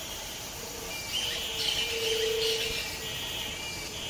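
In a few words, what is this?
ambience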